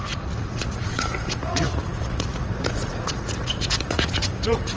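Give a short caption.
A pickleball rally.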